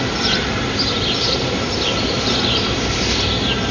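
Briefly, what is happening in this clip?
Outdoor ambience with many small birds chirping continuously over a low, steady background noise.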